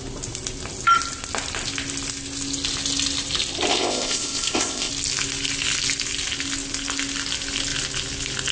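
Curry leaves, dried red chillies, mustard and cumin seeds sizzling and crackling in hot oil in a small tempering pan: the tadka for a sambar. There is one sharp click about half a second in.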